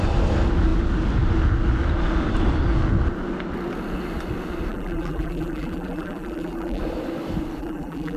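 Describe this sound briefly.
Wind buffeting the microphone and tyre noise while riding along a paved path, with a steady hum underneath.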